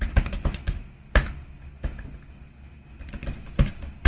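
Typing on a computer keyboard: a quick run of keystrokes, one louder key tap about one and a half seconds in, a pause with only faint taps, then another sharp keystroke near the end.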